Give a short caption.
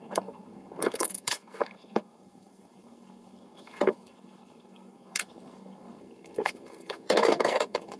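Scattered metallic clicks, clinks and knocks of hand tools being handled, wrenches and a router bit being set into a table-mounted router, in a quiet room.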